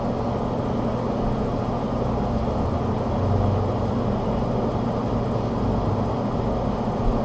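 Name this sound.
room noise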